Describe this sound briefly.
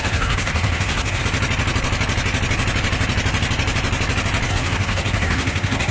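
A dompeng single-cylinder diesel engine running steadily under load, driving the water pump of a land tin-mining rig.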